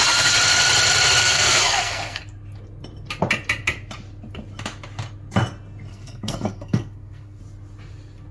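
Electric hand mixer with a whisk attachment running steadily as it beats egg into cake batter, then switched off about one and a half seconds in, its whine falling away as the motor spins down. After that come several light knocks and taps as the whisk and bowl are handled and set down, the sharpest about halfway through.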